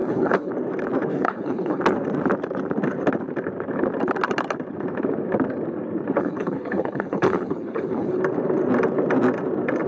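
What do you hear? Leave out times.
Bicycle being ridden, heard close to its frame.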